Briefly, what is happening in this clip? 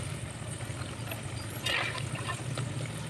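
Spinach pakoras deep-frying in hot oil in a terracotta pot: steady sizzling and bubbling.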